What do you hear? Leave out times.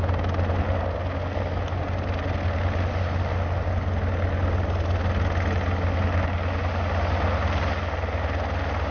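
Airbus AS350B3 single-engine turboshaft helicopter hovering low.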